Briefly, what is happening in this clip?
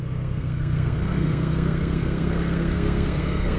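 A small motorcycle's engine running at a steady cruise.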